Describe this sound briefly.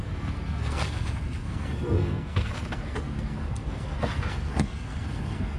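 Boat engine running steadily with a low rumble, with water splashing and slapping in short bursts throughout.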